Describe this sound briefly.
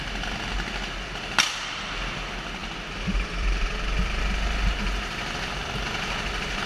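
Sodi rental go-kart engine running, its level rising and falling, with a few sharp knocks.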